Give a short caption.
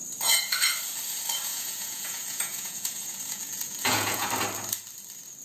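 Hot mustard-oil tempering being tipped and scraped out of a small metal pan into a glass bowl of chutney, sizzling as it hits.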